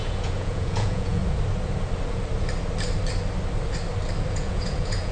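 Scattered faint ticks and clicks of small hand tools being handled at a repair bench, over a steady low hum.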